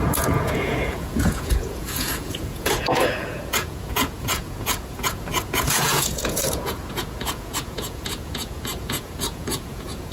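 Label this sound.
pen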